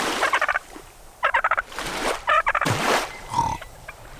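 A tom turkey gobbling three times, about a second apart, each gobble a quick rattling burst, with rushes of noise between them.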